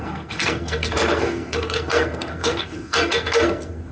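Light, irregular clicks and taps of a plastic reflector being handled against a steel trailer frame, about seven in all, the two loudest near the end.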